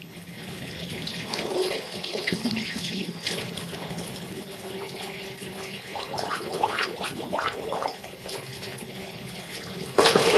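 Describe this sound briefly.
Water running from a tap into a stainless-steel sink.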